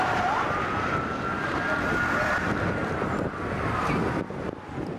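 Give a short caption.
A siren wailing.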